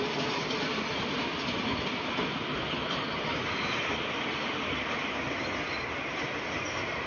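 Kiddie roller coaster train of worm-shaped cars running along its steel track as it passes. The wheel noise is steady and eases slightly near the end.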